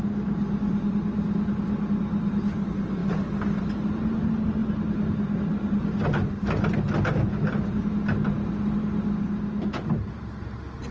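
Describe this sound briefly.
The diesel engine of a Crane Carrier rear-loading garbage truck runs at raised revs while the Leach body's cart tippers lift and dump wheeled trash carts.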